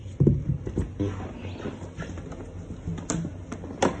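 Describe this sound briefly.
Scattered sharp clicks and knocks of handling as the vacuum cleaner is moved about, with its motor not running.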